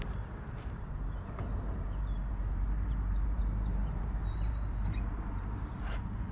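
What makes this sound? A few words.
birds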